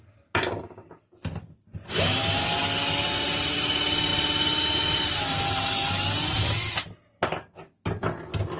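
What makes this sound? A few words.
cordless drill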